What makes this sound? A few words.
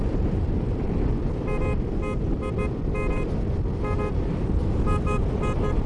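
vehicle horn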